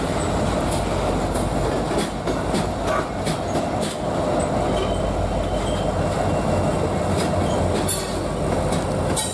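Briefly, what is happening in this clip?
A Norfolk Southern freight train rolling past close by: open-top hopper cars with steady wheel rumble, rail-joint clicks and a thin, wavering wheel squeal.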